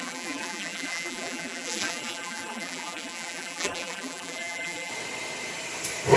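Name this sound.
robot vacuum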